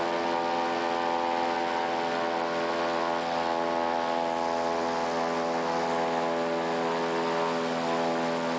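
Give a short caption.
Airboat's engine and air propeller running at a steady speed: one loud, unchanging drone with no change in pitch.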